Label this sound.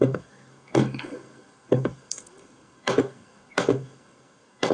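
computer click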